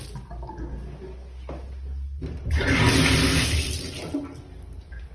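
Bathroom water taps running in turn: a short rush from the sink faucet at the start, then a louder rush of running water for about a second and a half near the middle, from the bathtub tap, fading away after.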